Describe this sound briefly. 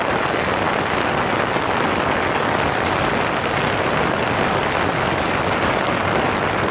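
Steady rushing noise of a DJI Phantom 4 quadcopter's spinning propellers in flight, picked up by a camera mounted on the drone itself.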